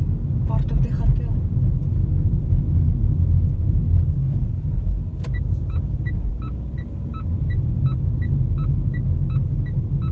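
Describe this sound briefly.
Road and engine rumble inside a moving car's cabin.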